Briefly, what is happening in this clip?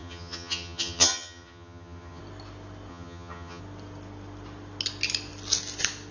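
Metal garlic press squeezing garlic cloves, with scattered metallic clicks and clinks of the press and a knife scraping it against an enamel bowl.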